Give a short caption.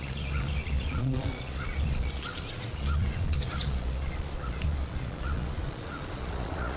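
Wild birds calling.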